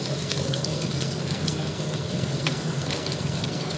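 Chopped onion and diced turkey frying in hot oil in a non-stick pan: a steady sizzle, with a few sharp clicks as onion is tipped in from a plastic bowl.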